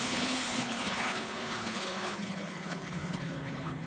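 A pack of short-track stock cars racing by, several engines running hard together over a steady wash of tyre and exhaust noise.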